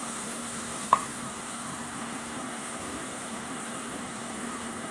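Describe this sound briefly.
A spatula stirring and scraping a thick masala paste of onion, ginger, tomato and ground spices frying in oil in a kadai, over a steady sizzle.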